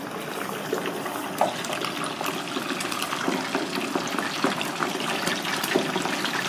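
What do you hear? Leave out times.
Whole flour-dusted fish deep-frying in hot oil.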